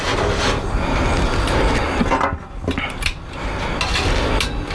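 Metal handling at an open vertical cabinet smoker: a few sharp clinks and knocks over a steady rushing noise.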